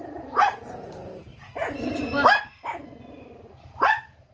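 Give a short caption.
Small dogs barking: about half a dozen short, sharp barks at irregular intervals, some coming in quick pairs.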